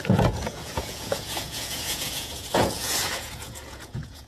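Hands handling plastic toy packaging: a sharp knock about a third of a second in, then faint rustling and rubbing, with a short swish near three seconds.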